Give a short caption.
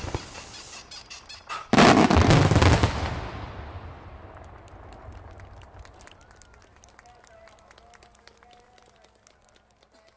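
Fireworks finale.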